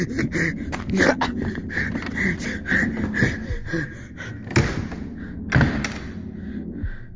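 A person panting hard while hurrying on foot across a wooden floor, with scuffing footfalls and knocks, and two loud thumps about five and six seconds in.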